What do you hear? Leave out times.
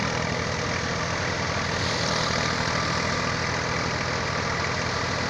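Tractor-driven paddy thresher running steadily.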